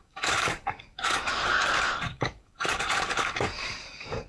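Paper model V8 engine's cardstock parts rustling and clicking as it is handled and turned in the hands: several short scratchy rustles with a few sharp clicks, the loudest about three and a half seconds in.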